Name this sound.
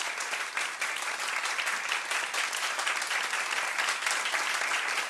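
applause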